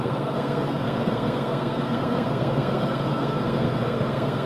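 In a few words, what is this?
boat engine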